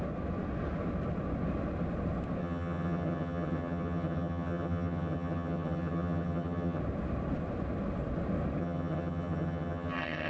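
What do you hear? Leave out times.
IVECO truck's diesel engine running steadily under way, heard from inside the cab, with road noise.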